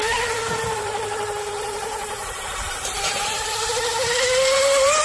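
Brushless electric motor and propeller of an RC racing boat on a 4S lipo, running at speed with a steady high whine. Near the end the whine rises in pitch and grows louder as the boat runs closer, then starts to fall away.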